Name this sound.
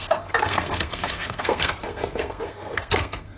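utensil clatter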